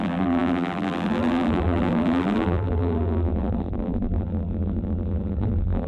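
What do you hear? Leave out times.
VW-powered off-road buggy engine, heard from on board, running at a low steady idle and revving up and down in four spells.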